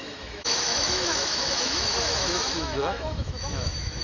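Several people talking at once, overlapping voices from about a second in, over low rumble from the phone's microphone. A steady hiss with faint high whines comes in suddenly just under a second in.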